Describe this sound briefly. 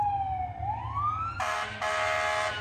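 Fire engine siren wailing in slow rising and falling sweeps, growing louder as it approaches.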